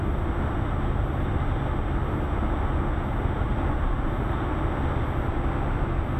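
Steady road and tyre noise with engine hum inside a car's cabin at highway speed, picked up by a windshield-mounted dash cam's built-in microphone.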